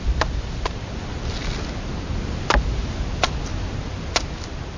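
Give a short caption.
Machete chopping into the husk of a green coconut to open it.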